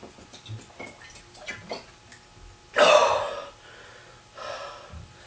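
A man drinking from a bottle: faint swallowing clicks, then a loud breathy gasp after the drink about three seconds in, and a softer breath out about a second and a half later.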